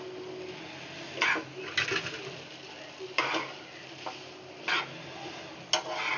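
Steel spatula scraping and turning stir-fried noodles in a nonstick wok, about one stroke a second with a few sharp clicks against the pan, over a steady low frying sizzle.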